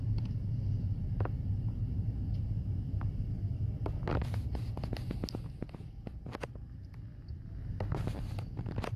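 Low steady rumble of a car heard from inside the cabin. Scattered sharp clicks and knocks come in a cluster about three and a half to four and a half seconds in and again near the end.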